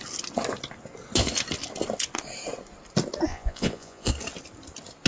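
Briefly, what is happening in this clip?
A scatter of irregular sharp clicks and knocks, a dozen or so.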